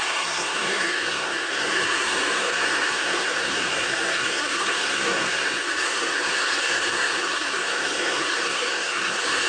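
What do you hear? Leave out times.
Handheld gas torch burning with a steady hiss while its flame heats a copper pipe joint for soldering.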